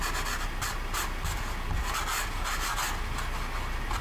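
Watercolour brush stroking and dabbing on a sheet of watercolour paper, as a sap green and burnt sienna mix is tried out on a scrap swatch. There are about a dozen short, faint brush strokes over the first three seconds, then they thin out.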